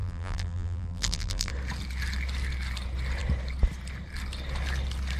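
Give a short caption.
Steady low wind rumble on a body-worn action-camera microphone, with scattered light clicks and rattles from a spinning reel being cranked.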